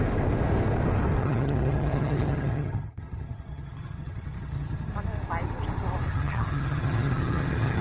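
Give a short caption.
Riding noise on a moving BMW F900R parallel-twin motorcycle: wind rush over the microphone with the engine running underneath.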